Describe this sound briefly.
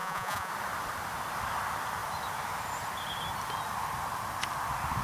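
Open-field outdoor ambience.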